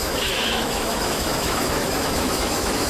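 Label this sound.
steam engine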